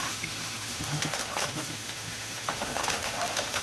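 Mussel shells clattering and clicking against each other and the pan as a bucketful is tipped into hot butter, which sizzles steadily underneath.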